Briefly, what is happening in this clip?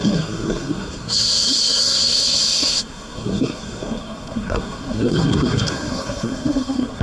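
Scuba diver breathing through a regulator underwater.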